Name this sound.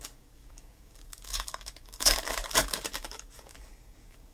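foil wrapper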